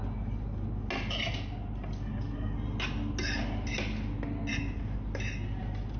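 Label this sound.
cutlery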